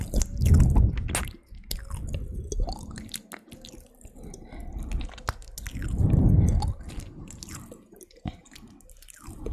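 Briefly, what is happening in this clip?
ASMR mouth sounds made right against a microphone: lip and tongue clicks, smacks and pops in irregular clusters.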